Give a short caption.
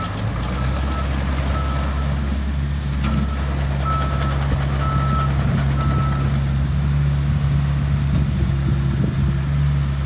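Doosan DX55 midi excavator's diesel engine running.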